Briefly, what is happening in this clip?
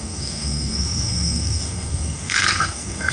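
An animal call.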